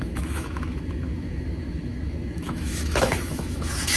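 Pages of a picture book being handled and turned: faint paper rustling, with two short swishes near the end, over a low room hum.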